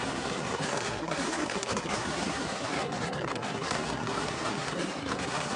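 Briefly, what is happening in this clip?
Storm-force wind from Hurricane Sandy buffeting the microphone, a loud steady rush, with waves from Lake Ontario breaking and spraying against the pier underneath.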